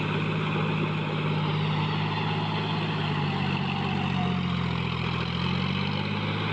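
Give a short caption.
John Deere 5045D tractor's three-cylinder diesel engine running steadily under load as it drives cage wheels through a flooded paddy field.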